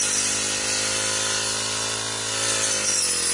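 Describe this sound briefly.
Backpack brushcutter's small petrol engine running at high speed, its pitch dipping and recovering again and again as the blade with its rice-harvesting attachment bites into dry rice stalks. Short high swishes from the stalks being cut.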